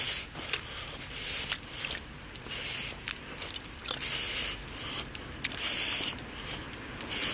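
A person walking while carrying the recording device: a rhythmic run of short hissing bursts, one or two a second, with a few sharp clicks.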